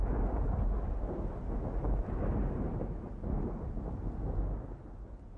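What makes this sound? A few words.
thunder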